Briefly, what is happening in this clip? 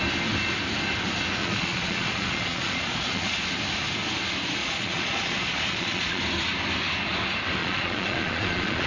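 Freight train cars rolling past at a grade crossing, wheels clattering steadily over the rail joints. A crossing bell rings continuously over the rumble, a steady high, pulsing ring.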